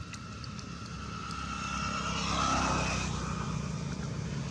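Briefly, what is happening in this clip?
Road traffic: a steady low rumble.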